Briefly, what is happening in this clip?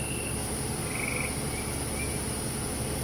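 Frogs calling at night.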